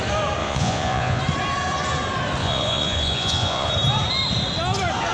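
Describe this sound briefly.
Busy volleyball gym: voices and calls of players and onlookers in a large hall, with sneakers squeaking in short high chirps on the hardwood court and scattered thuds of volleyballs being hit and bounced.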